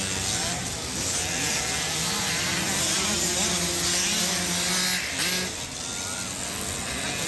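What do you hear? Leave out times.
Small mini-motocross dirt bike engines (50cc and 65cc class) running and revving, pitch rising and falling as the riders work the throttle.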